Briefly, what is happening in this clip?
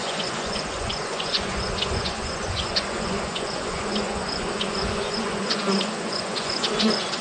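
Field insects.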